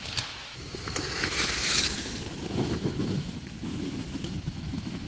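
Mountain bike tyres (a Santa Cruz Tallboy) rolling and crunching over dry fallen leaves on a forest trail, with a crackle of leaves loudest about one and a half seconds in and a rumble that swells as the bike passes close by.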